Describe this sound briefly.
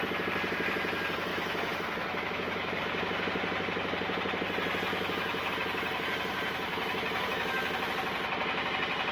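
Large belt-driven band saw mill running while its blade rips lengthwise through a big log: a loud, steady machine noise with a fast, even pulsing underneath, and the hiss of the cut growing and easing a few times as the log is fed through.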